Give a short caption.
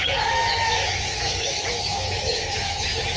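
Wild birds chirping and calling in many short notes over a steady high hiss of insects.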